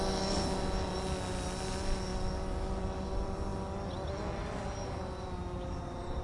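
A drone's propellers buzzing with a steady pitched hum that slowly fades as the drone flies away.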